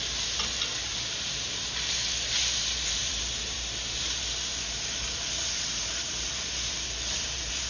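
Diced bell peppers and onions sizzling as they sauté in an enameled pot while being stirred, with one sharp click about half a second in.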